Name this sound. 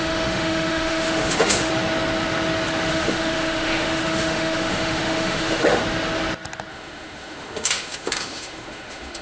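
machine hum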